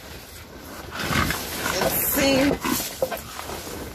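Dry, dead foliage and dry soil rustling and shifting as a large plastic plant pot is tilted over by hand. A brief vocal sound comes about two and a half seconds in.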